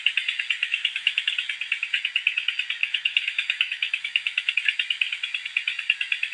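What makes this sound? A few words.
frog chorus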